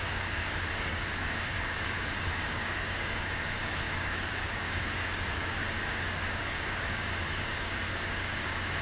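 Steady hiss with a faint low hum underneath: the microphone's noise floor and room tone, with no distinct sound event.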